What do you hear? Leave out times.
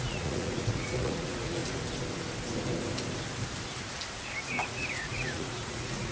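Steady rain falling.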